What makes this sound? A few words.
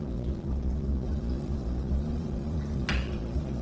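spice shaker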